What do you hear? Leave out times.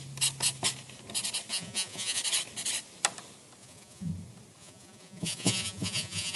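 Pencil writing on paper.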